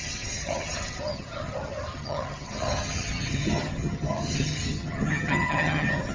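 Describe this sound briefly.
Breeze rustling the leaves.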